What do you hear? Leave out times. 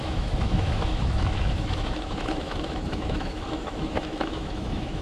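Gravel bike rolling steadily: tyre rumble over the road surface, with a constant hum running through it.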